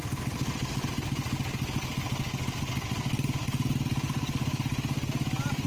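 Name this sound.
engine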